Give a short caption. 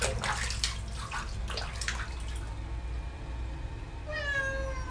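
Bathwater sloshing and splashing in a tub around a Maine Coon cat held in the water, in scattered bursts.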